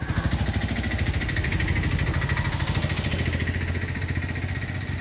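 An engine idling steadily nearby, a rapid even chugging with a thin high whine over it.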